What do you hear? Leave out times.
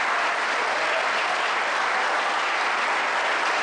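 Audience applauding steadily, a sustained round of clapping that holds an even level throughout.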